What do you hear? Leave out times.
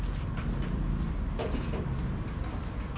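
Steady low rumble of vehicles.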